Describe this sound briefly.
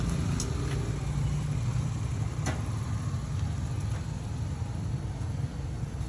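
Steady low rumble of street background noise.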